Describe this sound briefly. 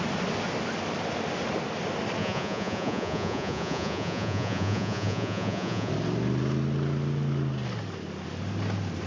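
Caravelle Interceptor powerboat's engine running under a constant wash of surf and wind noise.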